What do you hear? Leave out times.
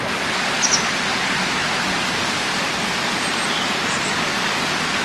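Forest stream flowing over rocks and a small waterfall: a steady rush of water that shifts slightly in level a few times.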